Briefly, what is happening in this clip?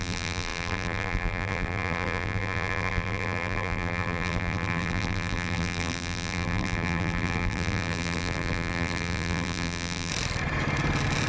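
Motorcycle engine running steadily while riding at cruising speed, with a continuous rush of wind on the microphone and road noise.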